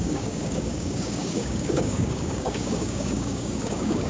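Steady wind noise on the microphone over sea water washing against the side of a boat.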